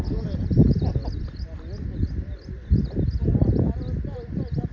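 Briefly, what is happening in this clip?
Indistinct voices of people talking in bursts at a distance from the microphone, with short, high chirps repeating faintly behind them.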